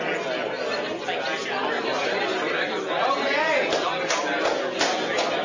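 Indistinct hubbub of many people chatting at once in a lecture hall, overlapping voices with no single speaker standing out. A few sharp clicks come near the end.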